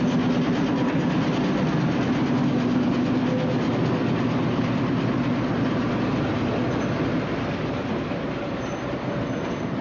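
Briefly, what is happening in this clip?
ChME3 diesel shunting locomotive's engine running as it hauls a rake of coaches past at low speed.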